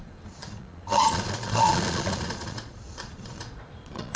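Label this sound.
sewing machine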